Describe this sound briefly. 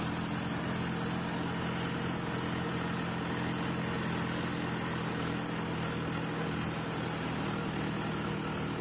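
Tractor's diesel engine running steadily at working speed, powering a tractor-mounted combine harvester that is cutting paddy, heard from the driver's seat.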